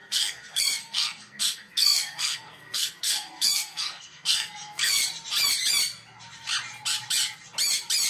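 A flock of sun conures screeching, short harsh shrill calls following one another two or three a second and sometimes overlapping.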